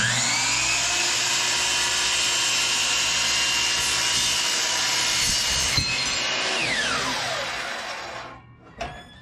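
DeWalt sliding miter saw starting with a rising whine and running steadily while its blade cuts aluminum T-track, with a sharp crack about five and a half seconds in. The motor is released about six and a half seconds in and winds down with a falling whine, followed by a short knock near the end.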